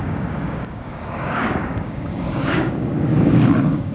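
Road traffic passing on a paved road: a low engine and tyre rumble that swells to its loudest about three and a half seconds in, with a few hissing swells along the way.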